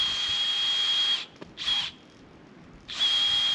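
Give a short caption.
Power drill with a 5/16-inch bit boring a taphole into a maple tree trunk. It gives a steady high whine in three runs.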